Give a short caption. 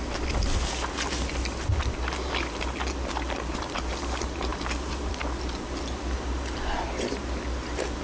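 A person chewing mouthfuls of pork-belly and bean-sprout rice, with a few sharp clicks along the way.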